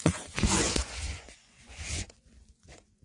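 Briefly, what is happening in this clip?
Irregular rustling and bumping of blanket fabric close to a phone's microphone.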